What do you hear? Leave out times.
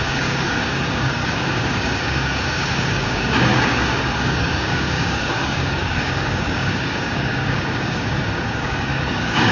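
Steam locomotive 2705 standing with a steady hiss of steam over a low hum.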